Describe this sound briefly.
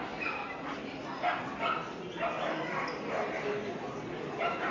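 Dogs barking again and again in short yaps over the steady chatter of a crowd in a large hall.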